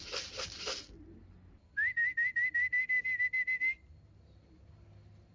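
A person whistling to call racing pigeons down into the loft trap: one trilled whistle held at a steady pitch for about two seconds, starting about one and a half seconds in. It comes after a second of rapid sharp clicks at the very start.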